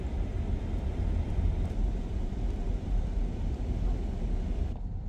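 Steady low rumble of a van driving on the road, engine and road noise heard from inside.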